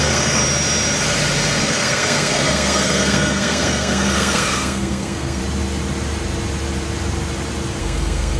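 Pratt & Whitney F117 turbofans of a C-17 Globemaster III running on the ramp: a steady high whine over a rushing roar of jet noise. About four and a half seconds in it cuts to a lower, steadier hum.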